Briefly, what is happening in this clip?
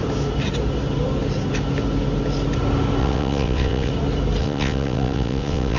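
Kitchen knife tapping now and then on a plastic cutting board as green chillies are sliced, over a loud, steady low background rumble.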